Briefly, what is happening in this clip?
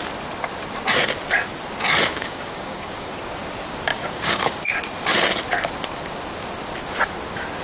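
Ferro rod struck with the spine of a Mora knife.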